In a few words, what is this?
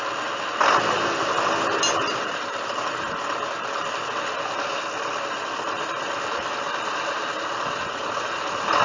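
crane engine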